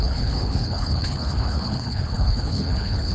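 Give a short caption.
Insects singing in one steady high-pitched drone that never breaks, over a low outdoor rumble.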